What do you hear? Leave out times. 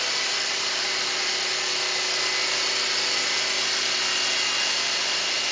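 Nine Eagles four-channel electric coaxial RC helicopter in flight: its small electric motors and twin rotors whir steadily with a high whine that shifts slightly in pitch.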